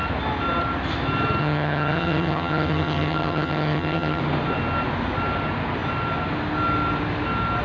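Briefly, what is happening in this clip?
Heavy-machinery back-up warning alarm beeping at an even, steady pace over the low running of a machine's engine.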